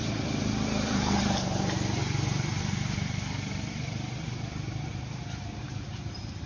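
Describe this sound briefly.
Engine of a passing motor vehicle.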